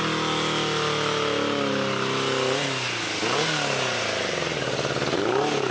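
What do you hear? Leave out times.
1992 Suzuki Katana 600's four-cylinder engine, running again on rebuilt carburettors, revving up and down over and over.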